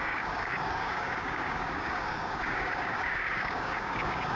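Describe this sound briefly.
Steady rush of wind over the microphone and tyres rolling on asphalt from a bicycle moving at about 40 km/h.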